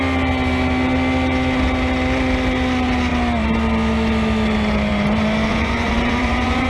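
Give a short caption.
Racing motorcycle engine at speed on track, heard close to the exhaust with steady wind rumble. The engine pitch holds.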